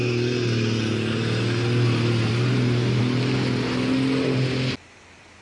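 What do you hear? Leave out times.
Heavy truck engine running with a steady, slightly wavering drone as it drives through deep floodwater.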